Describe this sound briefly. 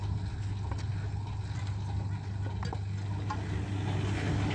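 Portable concrete mixer running steadily.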